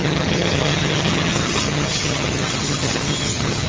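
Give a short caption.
High-pressure water jet from a hose spraying mud off a tractor's tyres and body, a steady hiss over the constant hum of the washing pump's motor.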